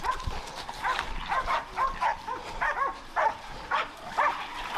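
Hog-hunting bay dogs barking at a bayed hog, a steady string of barks, about three a second.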